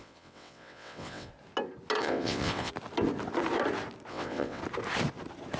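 Large adjustable wrench prying and scraping against the engine mount plate of a portable band sawmill, levering the engine up to tension the drive belt. Irregular scrapes and knocks begin about two seconds in.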